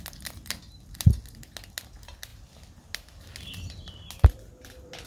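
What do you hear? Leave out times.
Lump charcoal crackling and popping as it catches in a chimney starter: scattered small crackles with a few sharp pops.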